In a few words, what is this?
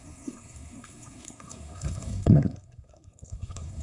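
water tap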